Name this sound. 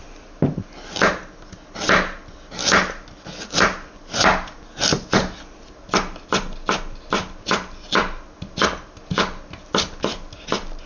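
knife chopping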